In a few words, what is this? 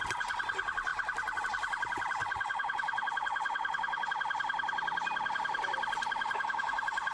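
police siren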